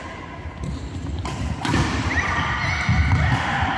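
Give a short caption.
Badminton doubles play: sharp racket strikes on the shuttlecock and footfalls on the court mat, with players' voices at several points.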